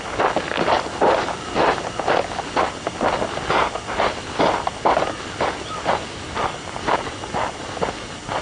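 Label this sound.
footsteps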